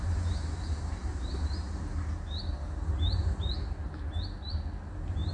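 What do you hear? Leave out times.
A small bird chirping.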